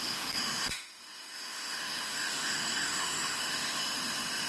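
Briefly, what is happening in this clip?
Folding tools of a Victorinox Swiss Army knife being closed: a few light clicks.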